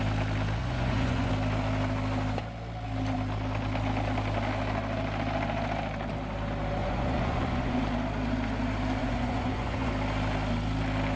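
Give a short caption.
Kubota 2.4-litre four-cylinder diesel engine of a 2008 Bobcat 430G compact excavator running.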